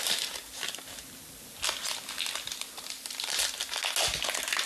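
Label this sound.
card pack wrapper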